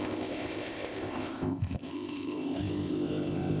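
Motorcycle running steadily on the move, a steady engine hum under a rush of wind and road noise; the rush briefly drops out just before the halfway point.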